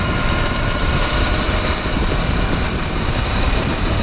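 Royal Enfield Interceptor 650's parallel-twin engine holding a steady note at highway cruising speed, under a heavy rumble of wind on the microphone.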